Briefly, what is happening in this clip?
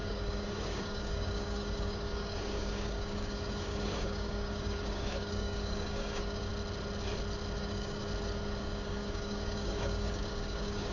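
Steady electrical hum made of several fixed pitches, with faint short strokes now and then as a detangling brush is pulled through hair.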